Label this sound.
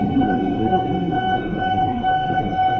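train crossing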